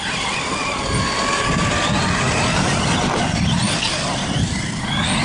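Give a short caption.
Radio-controlled trophy trucks racing on a dirt track.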